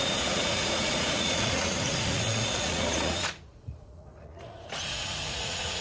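Cordless drill running steadily as its twist bit re-drills filled hardware holes in a wooden drawer front. It stops about three and a half seconds in and starts again a second and a half later for the next hole.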